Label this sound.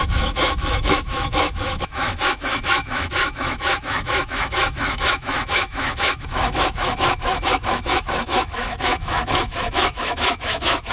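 hand saw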